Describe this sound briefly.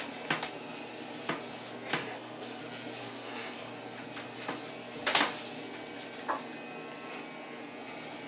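Corded electric hair clipper with a number two guard buzzing steadily as it is run over a toddler's scalp. Many short, sharp clicks and knocks sound over the buzz.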